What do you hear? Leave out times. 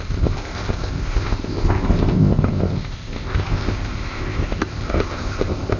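Wind buffeting a GoPro's microphone while a mountain bike rides downhill over a dirt and gravel trail. Tyres crunch on the dirt and gravel, and the bike makes frequent short knocks and rattles over bumps.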